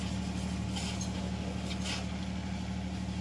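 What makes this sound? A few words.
rooster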